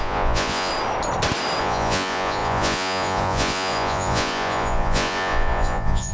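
Eight shots from a Ruger Lightweight Commander .45 ACP 1911 firing 230-grain full-metal-jacket ball ammunition, in an even string about three-quarters of a second apart. Each loud crack is followed by a brief metallic ringing.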